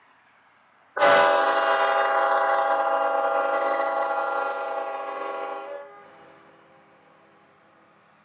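Union Pacific diesel locomotive's multi-chime air horn sounding one long blast: it starts abruptly about a second in, holds a steady chord for about five seconds and dies away. A faint rumble from the approaching freight train lies under it.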